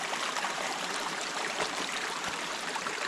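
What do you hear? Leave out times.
River water running steadily, an even rush of flowing water.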